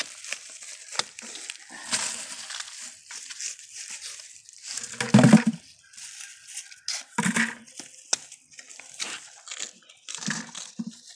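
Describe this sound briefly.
Dry leaf litter and bamboo-shoot husks crackling and rustling.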